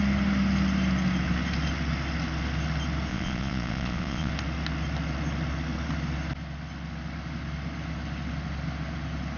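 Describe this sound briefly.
John Deere 6920S tractor's six-cylinder diesel engine running steadily under load while pulling front and rear ploughs.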